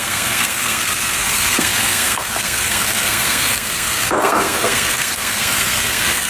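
Pork mince and kimchi sizzling steadily in a frying pan as cooked rice is tipped in and pushed around with a wooden spatula. A few light spatula knocks are heard, and there is a short louder scrape about four and a half seconds in.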